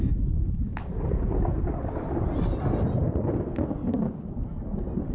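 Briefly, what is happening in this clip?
Baseball bat striking pitched balls in batting practice.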